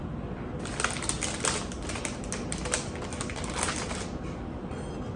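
Clear plastic flower wrapping crinkling and crackling as hydrangea stems are handled, in a quick irregular run of crackles that dies away about four seconds in.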